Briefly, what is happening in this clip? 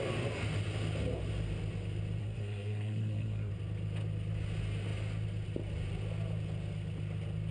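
The engine of an off-road 4x4 truck crawling slowly over a rough trail, heard through a camera mounted on its hood.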